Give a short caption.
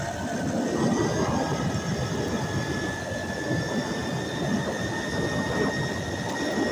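Onboard sound of a stock Kyosho Fazer Mk2 electric RC car running fast on asphalt: a steady motor and gear whine over a loud rush of tyre and wind noise.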